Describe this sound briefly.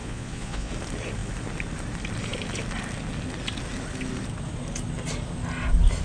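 Charcoal fire under a wire grill of whole crabs, crackling with scattered small pops and clicks as the crabs roast.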